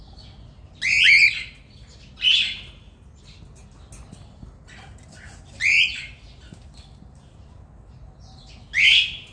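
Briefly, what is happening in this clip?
Cockatiels calling.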